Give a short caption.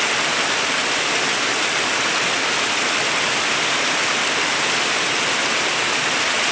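Small mountain creek cascading over rocks, a steady rushing splash of water.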